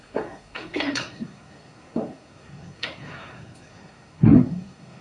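Sheets of paper rustling as they are handled on a table, then a few light knocks, and one louder thump near the end as a glass bottle is set down on the table.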